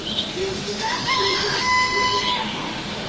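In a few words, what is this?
rooster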